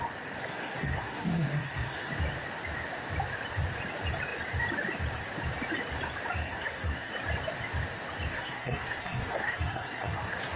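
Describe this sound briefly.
Wide muddy river rushing steadily past the rocks.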